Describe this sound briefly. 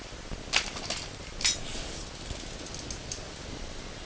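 Steady background noise with a few scattered sharp clicks.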